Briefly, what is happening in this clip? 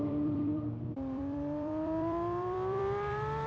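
Porsche 911 GT3 (992) naturally aspirated 4.0-litre flat-six accelerating hard through the gears.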